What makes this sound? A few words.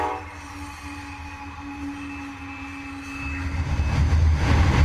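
train horn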